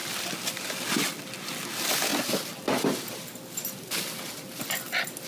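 Crumpled brown paper bags rustling and crackling as a baby's hands paw at and push them about, with a few louder sharp sounds, the loudest about two and a half seconds in.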